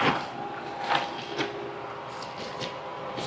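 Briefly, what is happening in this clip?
Handling noises from a bag on a motorcycle's rear seat: fabric rustling with scattered small clicks and rattles as things are moved about inside it, over a faint steady hum.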